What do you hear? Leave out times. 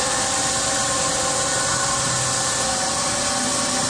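HN1600 PET film slitting machine running at high speed, slitting and rewinding 23 µm PET film. It makes a steady rushing noise with several faint hums that shift in pitch a few times.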